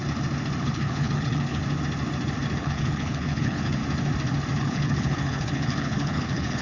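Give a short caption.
MDW combine harvester running steadily while threshing grain: a constant diesel engine drone mixed with the rush of the threshing and cutting gear.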